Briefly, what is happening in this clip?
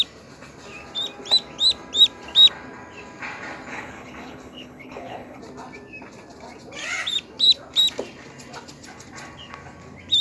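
Newborn duckling peeping.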